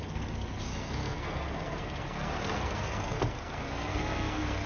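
Dump truck's diesel engine running steadily with the throttle held up, with a single sharp knock about three and a half seconds in.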